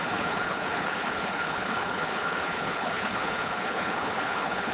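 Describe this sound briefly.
Steady flight-deck noise of a McDonnell Douglas MD-80 in flight: an even rushing hiss with a thin, steady high whine running through it.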